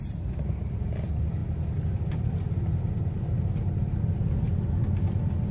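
Steady low rumble of a vehicle's engine and road noise heard from inside the cab while driving slowly.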